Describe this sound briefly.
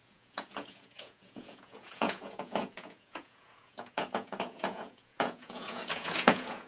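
Hands picking through removed old radio capacitors and small parts on a cluttered workbench: irregular clicks, knocks and rustles.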